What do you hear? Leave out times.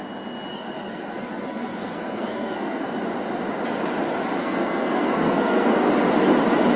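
New York City subway train pulling into an underground station.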